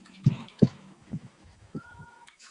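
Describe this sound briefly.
Mostly quiet room tone with four soft knocks in quick succession.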